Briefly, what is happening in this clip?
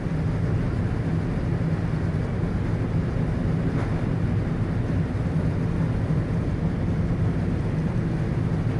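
NASCAR stock car V8 engines idling in a steady, loud rumble.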